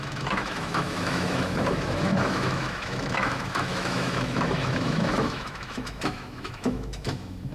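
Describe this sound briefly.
Printing press machinery running, recorded for an experimental piece.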